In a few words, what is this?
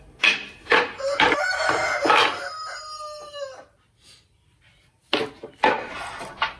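wood pieces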